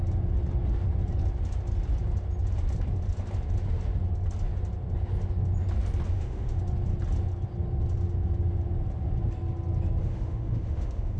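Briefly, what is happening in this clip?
Scania N94 double-decker bus on the move, heard from the upper deck: the diesel engine and driveline drone with a steady whine, and the body and fittings rattle and knock.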